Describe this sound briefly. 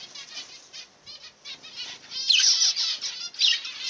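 A flock of budgerigars chattering and warbling nonstop, a dense stream of short high chirps.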